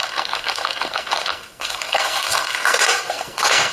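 Silvercrest gaming keyboard being handled and turned over: its keys and plastic housing clatter in many small clicks, with a brief lull partway through. A louder clatter comes near the end as it is set down upside down on a wooden desk.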